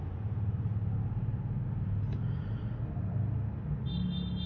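Steady low background rumble, with a faint click about two seconds in and a faint high-pitched tone near the end.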